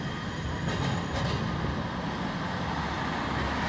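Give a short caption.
Fukui Railway 610-series tram running on street track, its wheels rumbling and clattering over the rail joints and points.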